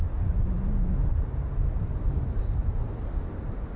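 Low, steady rumble of a jet aircraft's engines as it rolls along the runway, with wind buffeting the microphone.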